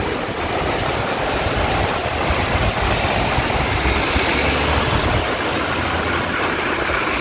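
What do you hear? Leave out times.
Wind buffeting the microphone: a steady rush of noise with a heavy low rumble.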